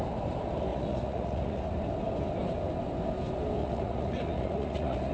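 Interior of a moving city bus: steady low rumble of engine and tyre noise while cruising along the road.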